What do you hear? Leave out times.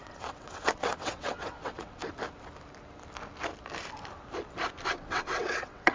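Knife sawing back and forth through a crusty Asiago bagel sandwich on a wooden cutting board: a run of short rasping, crunching strokes.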